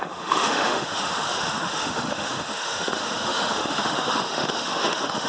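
Two passenger trains passing each other at speed: a loud rush of wind and the rapid clatter of the oncoming train's coaches over the rails, heard from the open door of the moving train. The noise jumps up suddenly under half a second in as the oncoming electric locomotive draws level, then stays loud as its coaches stream past; a faint steady tone comes in near the end.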